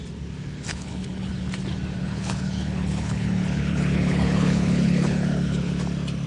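A motor vehicle engine running with a steady low hum, growing louder to about five seconds in and then easing off. Footsteps sound faintly on gravel and dry leaves.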